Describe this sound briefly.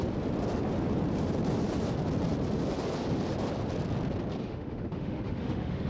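Loud wind buffeting on the microphone, mixed with the low rumble of a vehicle driving over sand.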